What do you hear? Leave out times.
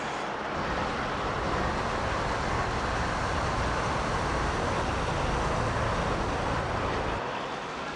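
Road traffic noise: a steady hiss of passing vehicles.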